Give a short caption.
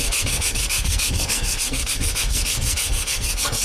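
Hand sanding of guide-coated primer on a car body panel with a loose sheet of sandpaper, in quick back-and-forth strokes.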